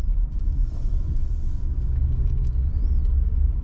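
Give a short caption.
Car driving slowly, heard from inside the cabin: a steady low rumble of engine and tyres on the road.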